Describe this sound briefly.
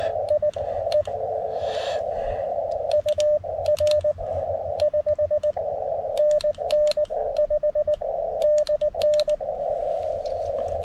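Morse code (CW) from a portable amateur radio transceiver: a single tone at about 600 Hz keyed on and off in quick dots and dashes, with hiss in the same narrow pitch range between characters and scattered short clicks.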